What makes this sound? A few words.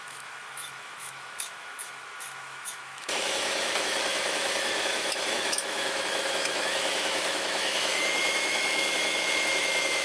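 engine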